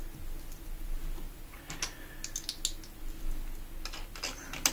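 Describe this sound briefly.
Small plastic Lego bricks clicking and knocking as they are handled and pressed together by hand.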